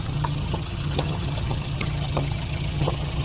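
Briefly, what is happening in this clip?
Off-road SUVs crawling slowly up a rocky dirt track: engines running low and steady, with scattered clicks of loose stones under the tyres.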